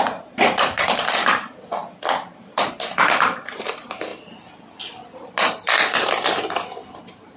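Small hollow plastic balls dropping and bouncing on a hard floor: irregular clacks and taps, some in quick clusters, with quiet gaps between.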